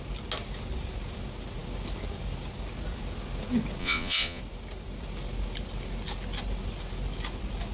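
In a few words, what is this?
cutlery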